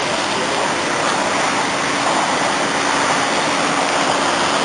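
Steady rushing noise, like wind on the microphone, with a faint steady drone underneath from the engine of a radio-controlled model plane flying high overhead.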